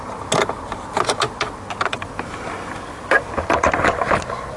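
Short sharp clicks and light knocks of hard plastic dashboard trim and a metal screwdriver, coming in irregular clusters, with a denser run in the second half as the glovebox panel is worked back into place.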